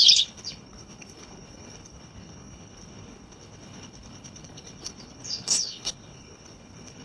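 Natural ambience of birds and insects: a few quick downward-sweeping bird chirps right at the start and again about five and a half seconds in, over a steady, high, pulsing insect trill.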